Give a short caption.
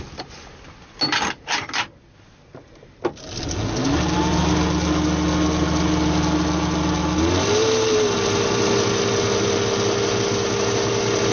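Metal clicks and knocks as a brass workpiece is repositioned and clamped in a mini lathe's chuck.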